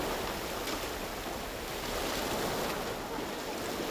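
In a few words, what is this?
surf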